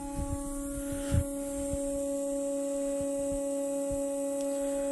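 Steady electric hum from a BMW K100 switched on with the ignition, typical of its electric fuel pump running, with a few light knocks, one a little louder about one and a half seconds in.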